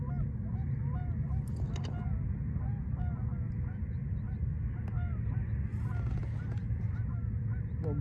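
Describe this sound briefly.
A flock of geese honking: many faint, short calls overlapping throughout, over a steady low rumble.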